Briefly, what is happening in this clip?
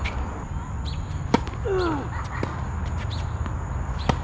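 Tennis ball struck with racquets in a rally on an outdoor hard court.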